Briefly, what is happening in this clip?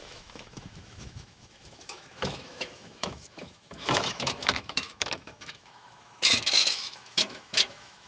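A string of knocks, rattles and scrapes from a car door and a metal patio chair being grabbed and set down on asphalt.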